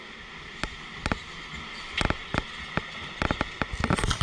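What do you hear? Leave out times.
Loaded freight wagons rolling past over steady rushing wheel noise, with sharp irregular clacks from the wheels on the track.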